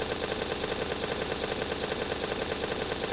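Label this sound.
stutter effect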